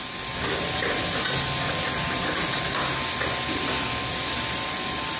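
Noodles frying in a wok with a faint steady sizzle, and a few light clicks of utensils against the pan and bowl.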